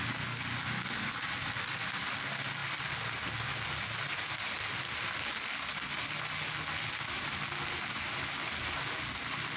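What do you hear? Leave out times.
Pomfret grilling, a steady sizzle with an occasional faint crackle as the fish cooks and darkens.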